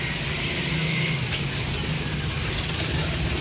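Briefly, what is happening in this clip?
Steady low rumble of a car's engine and tyres heard from inside the moving vehicle, with faint traffic noise outside.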